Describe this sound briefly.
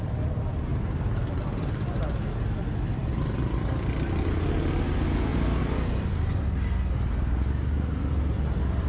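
Busy street ambience: motor traffic running steadily under the chatter of passers-by.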